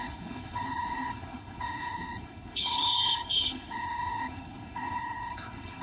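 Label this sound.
train horn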